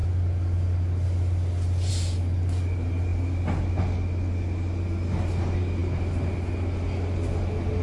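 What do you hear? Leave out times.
Moscow Metro train running between stations, heard from inside the carriage: a steady low hum under continuous wheel-and-rail rumble.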